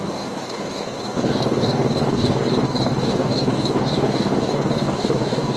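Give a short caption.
Helicopter engine and rotor noise heard from aboard: a steady drone with a high whine that pulses rapidly.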